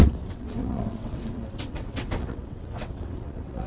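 A single loud, deep thump right at the start, then quieter room noise with a few faint clicks.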